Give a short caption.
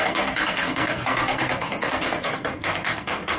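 Wire whisk beating eggs and sugar in a plastic bowl: a fast, steady scraping and clicking of the wires against the bowl.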